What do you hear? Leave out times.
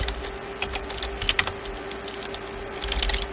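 Computer keyboard typing in short runs of quick key clicks with brief pauses between them. A steady low hum sits underneath.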